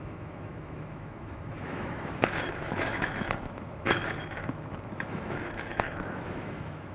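Small hard craft pieces clinking and rattling against one another as they are rummaged through, with a couple of sharper glassy clinks. It starts about one and a half seconds in and stops a little over five and a half seconds in.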